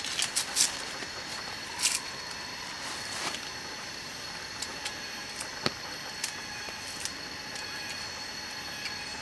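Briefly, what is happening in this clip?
Dry plant material crackling and tearing as it is handled.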